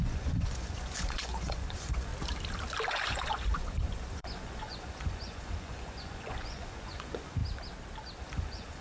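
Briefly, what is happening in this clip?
Water sloshing and splashing as a person wades in shallow muddy water and spears a fish.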